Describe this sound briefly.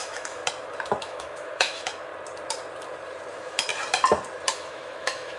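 Raw mutton pieces being spooned from a bowl into a pan of masala.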